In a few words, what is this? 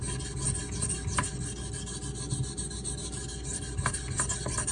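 knife sharpening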